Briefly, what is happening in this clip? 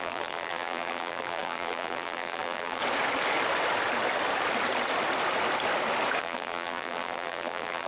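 Creek water running and gurgling over rocks in a steady rush.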